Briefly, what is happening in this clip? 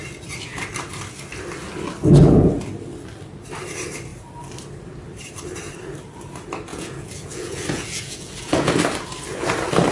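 Reformed gym chalk blocks filled with black paste being crushed and crumbled by hand, giving dry crunching and crumbling.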